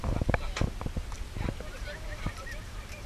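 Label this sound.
clicks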